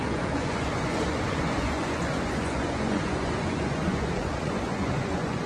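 Steady, even rush of a waterfall's falling and running water.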